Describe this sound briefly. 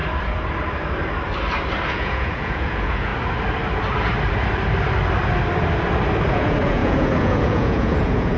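Hamburg U-Bahn DT2 electric trains running. The motor whine rises in pitch as one pulls away, wheels click over rail joints and points, and the whine falls again as a train slows.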